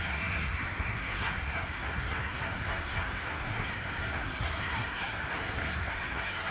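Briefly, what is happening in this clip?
Steam train running away down the line in the distance: a steady rumble of wheels on rail with some steam hiss.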